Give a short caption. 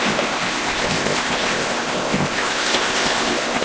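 Sea surf washing against a rocky shore: a steady hiss of water that swells a little now and then.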